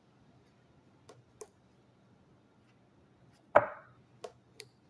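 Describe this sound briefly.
Large glossy pages of a wallpaper sample book being handled and turned: a few light ticks and taps.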